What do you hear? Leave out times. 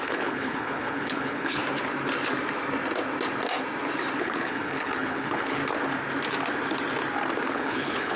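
Scattered small clicks and taps of hard plastic parts being handled as a circuit board is seated back in a small plastic instrument case and the case is pressed shut, over a steady background hiss.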